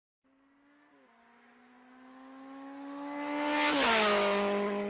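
A fast car passing by: its engine note grows steadily louder, then drops sharply in pitch as it passes, about four seconds in.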